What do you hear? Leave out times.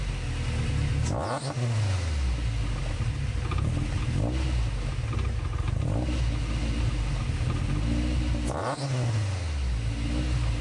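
Honda Civic's B20 VTEC four-cylinder idling through a freshly built 2.5-inch exhaust with a Turbo Works muffler.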